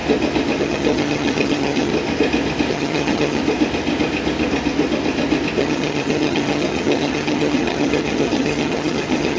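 A tram's air compressor running while the car stands still: a steady, rapid clattering beat, which a rider calls an old-fashioned sound. Near the end there is a sudden hiss of air.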